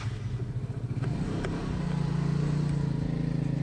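An engine running with a steady hum, rising a little in pitch and loudness about one and a half seconds in. A few light clicks of a screwdriver turning a screw come through over it.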